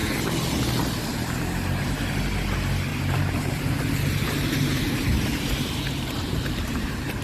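Outdoor street ambience on a wet, slushy town street: a steady wash of traffic noise, with low wind rumble on the microphone that is strongest about the first half-second.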